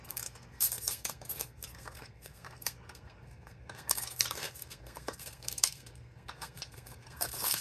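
Hands peeling and crinkling the clear plastic wrap off a small cardboard blind box, in short irregular crackles and tearing rustles, loudest near the end.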